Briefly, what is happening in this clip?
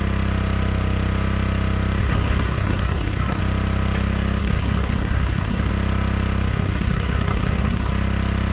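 Small gas engine on a hydraulic log splitter running steadily, which the owner says is still running a bit rough.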